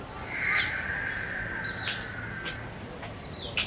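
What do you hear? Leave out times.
A bird calling over and over.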